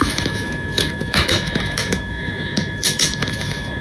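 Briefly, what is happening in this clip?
Plastic packaging of live mealworms being opened by hand: irregular sharp clicks, knocks and crinkles.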